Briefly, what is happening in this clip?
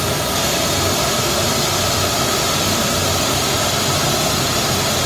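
Steady, loud hiss of a pink-noise test signal played through a JBL SRX PA system, the measurement signal for a Smaart Live transfer-function measurement of the loudspeakers.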